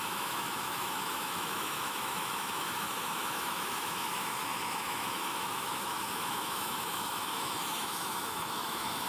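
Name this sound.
gas torch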